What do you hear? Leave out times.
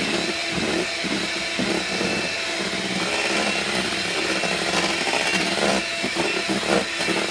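Electric hand mixer running steadily at speed, its beaters whipping instant pudding mix with milk in a stainless steel bowl.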